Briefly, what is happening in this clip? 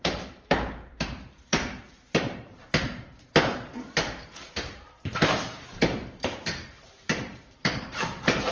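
A steel shovel scraping over a concrete floor and digging into a heap of sand-and-cement mix, with each load tipped into a wheelbarrow.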